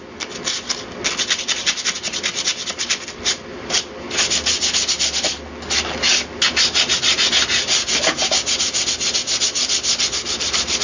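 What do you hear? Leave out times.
Rapid hand scrubbing of the rusted sheet-metal top of an electrical box, abrasive strokes scraping off rust.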